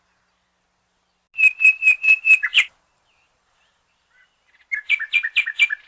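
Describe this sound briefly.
A bird singing.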